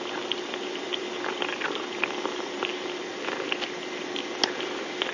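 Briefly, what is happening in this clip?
A cat licking and chewing dried catnip off a carpet, close up: a run of small, irregular clicks over a faint steady hiss.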